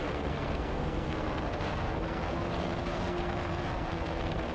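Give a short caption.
Yamaha dirt bike's four-stroke single-cylinder engine under way on a dirt trail, its pitch rising and falling with throttle and gear changes.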